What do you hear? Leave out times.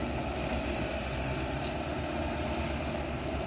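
Willibald MiniShark MS 3000 shredder running steadily under load as it shreds green waste fed in by a grapple loader. A few short knocks stand out.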